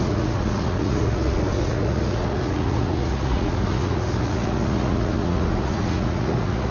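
Whiteboard duster rubbing across a whiteboard in quick repeated strokes, a soft scrubbing over a steady low electrical hum. The rubbing stops about a second before the end.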